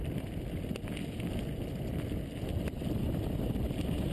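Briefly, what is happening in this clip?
Heavy wind buffeting on the microphone mixed with the rumble of a Specialized Epic Expert mountain bike's tyres on loose gravel and the bike's rattling over the stones.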